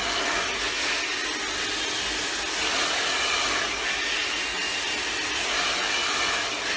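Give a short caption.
Handheld hair dryer blowing steadily during a blow-dry with a round brush. Its rush of air swells and eases slightly as it is moved along the hair.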